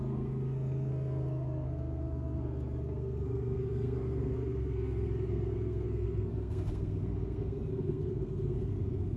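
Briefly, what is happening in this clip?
Turbocharged small-block Ford V8 running at a steady cruise, heard from inside the car's cabin as a steady low drone.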